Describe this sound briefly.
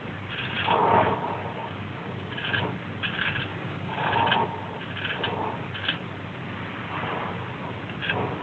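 Straight razor, a Marshall Wells Zenith Prince, scraping through lathered stubble: many faint, short strokes in quick runs.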